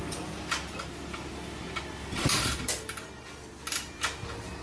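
Vespa chopper scooter engine running steadily, its exhaust being tried for sound. Several metallic knocks and clinks sound over it, the loudest about halfway through.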